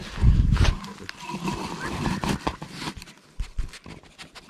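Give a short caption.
A dog panting and sniffing close to the microphone.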